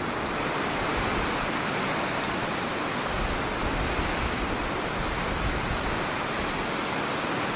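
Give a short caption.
Steady rushing wind outdoors.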